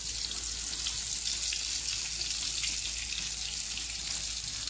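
Brinjal slices shallow-frying in hot oil in a kadai: a steady sizzle.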